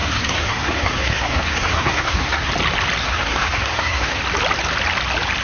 Ukraine / Vinnytsia / project Alley 12,7 / sound #8 / the sound of the river
Вінницька область, Україна, 27 June 2020